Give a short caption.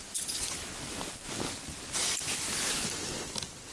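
Rubber boots stepping through wet snow and slush on thin, thawing river ice: a few crunching, squelching footsteps.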